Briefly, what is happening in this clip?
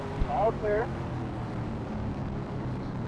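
A late model stock car's V8 engine running at racing speed, heard from inside the car.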